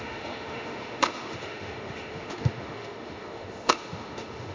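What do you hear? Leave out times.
Badminton rally.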